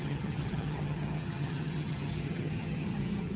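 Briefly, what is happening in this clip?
Street traffic: motorcycles and motorcycle tricycles running and passing close by, with a steady low engine hum under it.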